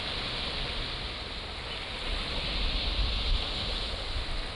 橋仔村, Beigan Township - Small beach
Small village, Small beach, Sound of the waves, Birds singing